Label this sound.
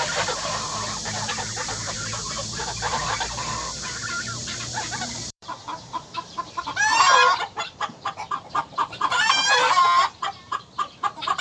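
chicken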